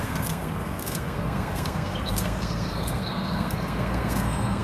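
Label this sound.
footsteps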